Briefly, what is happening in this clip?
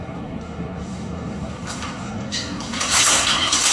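Maruzen airsoft shotgun being handled.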